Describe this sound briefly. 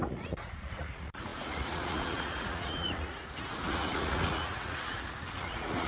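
Small lake waves breaking and washing up onto a pebble shore, in gentle surges that rise and fall.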